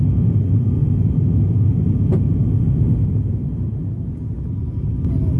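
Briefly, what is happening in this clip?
Airliner cabin noise heard from a passenger seat.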